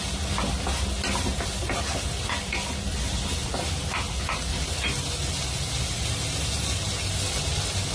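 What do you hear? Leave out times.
Red onion wedges sizzling in hot oil in a nonstick pan, stirred with a wooden spatula.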